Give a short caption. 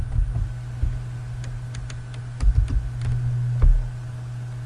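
Computer keyboard typing: single keys pressed in slow, uneven clusters with pauses between, over a steady low hum.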